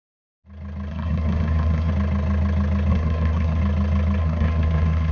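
Yanmar 4JH4AE four-cylinder marine diesel engine idling steadily at about 900 rpm, cutting in abruptly about half a second in.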